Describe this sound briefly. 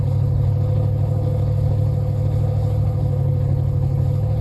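Engine of a 1953 Chevrolet Bel Air drag car, heard loud from inside the cabin while the car drives slowly. The engine note shifts a few times as the throttle changes.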